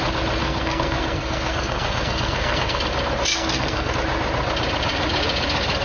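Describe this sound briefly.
Engine of heavy machinery running steadily.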